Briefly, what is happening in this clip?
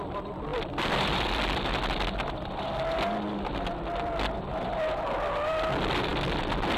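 Steady road noise and engine hum inside a moving car.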